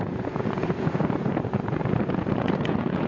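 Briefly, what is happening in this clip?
Wind buffeting the microphone of a moving bicycle, an even steady rush, with a few faint clicks.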